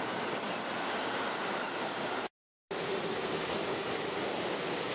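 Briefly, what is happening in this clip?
Keihan 13000-series electric trains running at a station.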